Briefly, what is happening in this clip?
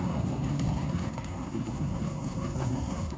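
Small stainless-steel wood-burning camp stove burning under a sausage on a wire grill: a low rushing fire with scattered crackles and pops.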